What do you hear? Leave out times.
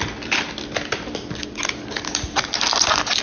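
Foil wrapper of an Upper Deck Series 2 hockey card pack being torn open and crinkled by hand.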